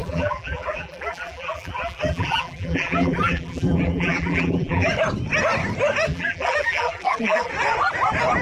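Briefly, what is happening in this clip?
Several dogs barking and yipping, with some whining, in short overlapping calls throughout.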